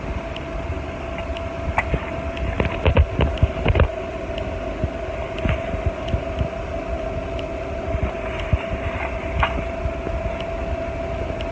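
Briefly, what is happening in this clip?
A wooden toy fire engine being handled.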